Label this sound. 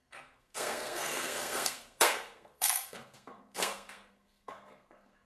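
cordless drill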